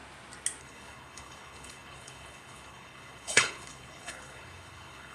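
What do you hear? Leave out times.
Spoon spreading thick beef masala over the bottom of an aluminium pot.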